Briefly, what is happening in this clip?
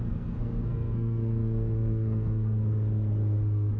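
Straight-piped 2004 Subaru WRX STI's turbocharged 2.5-litre flat-four running at a light cruise, loud inside the cabin.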